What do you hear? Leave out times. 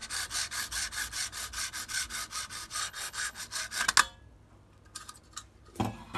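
Fast back-and-forth strokes of a hand file rasping the plastic case of a small relay voltage-controller module to trim off a tab.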